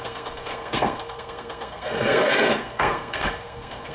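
Raw chicken breasts being put from a cutting board into hot pans greased with cooking spray: a short swell of sizzle a little past the middle, then a few sharp knocks of the board and chicken against the pan.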